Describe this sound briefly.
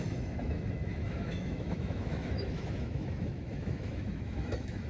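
Freight train cars rolling past on steel rails over a grade crossing.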